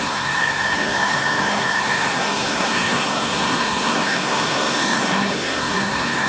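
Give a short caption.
Hair dryer rigged as a makeshift vacuum cleaner with a narrow tube nozzle, switched on and running steadily with a high whine while it sucks up pencil shavings.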